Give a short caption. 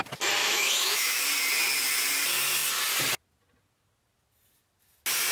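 Angle grinder with a thin cut-off disc cutting into a steel flat bar, a loud steady hiss over the motor's hum. It comes in three stretches that each stop abruptly.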